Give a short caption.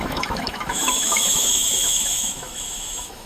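Scuba diver breathing through a regulator.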